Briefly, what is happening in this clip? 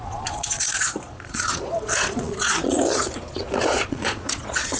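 Biting and chewing crunchy mouthfuls of spicy seafood papaya salad (tam sua): irregular crunches one after another.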